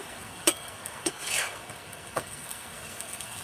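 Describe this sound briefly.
Paratha frying in oil on an iron tawa, a low steady sizzle, with a metal spatula clicking sharply against the pan several times.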